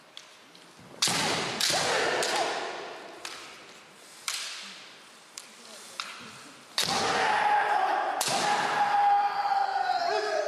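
Kendo exchange: sharp cracks of bamboo shinai striking and stamping footwork on a wooden floor, each burst with the fighters' kiai shouts. After the second burst one long shout is held and slides down in pitch for about three seconds, ending as the referees raise flags for a point.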